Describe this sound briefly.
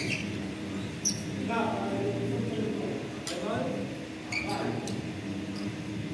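Badminton rally.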